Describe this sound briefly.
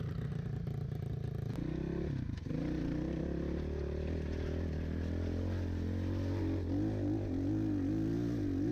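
Regulmoto dirt bike's engine heard on board while riding, running under steady load with its pitch wavering as the throttle is worked.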